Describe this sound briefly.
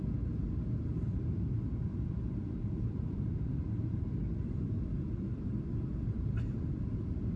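Steady low rumble of engine and airflow noise inside the cabin of a Boeing 737-900 on descent, heard from a window seat over the wing.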